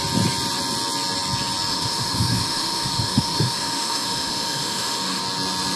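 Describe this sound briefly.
High-pressure washer running steadily, its pump motor whining at a fixed pitch while the water jet hisses against concrete blocks.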